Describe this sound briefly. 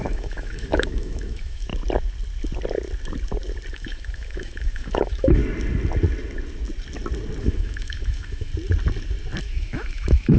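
Underwater water noise picked up through an action-camera housing: a steady low muffled rumble broken by many short knocks and thumps.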